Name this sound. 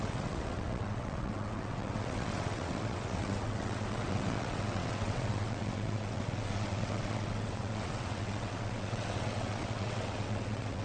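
waves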